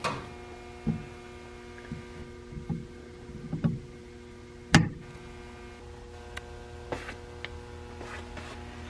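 Light knocks and clicks as a stator is handled and pressed into place on a snowmobile engine's crankcase, the sharpest about four and a half seconds in, over a steady electrical hum.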